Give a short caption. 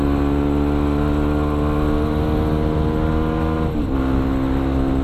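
Yamaha WR155R supermoto's single-cylinder four-stroke engine running through an aftermarket racing exhaust while riding, its revs climbing slowly.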